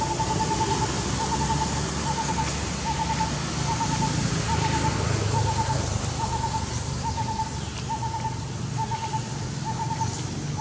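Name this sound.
bird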